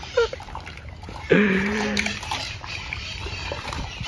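Strands of plastic beads clattering and swishing as a person walks through a hanging bead curtain, a dense rattle of many small clicks from about one and a half seconds in. Brief voices come near the start, and a short held voice sound comes as the rattling begins.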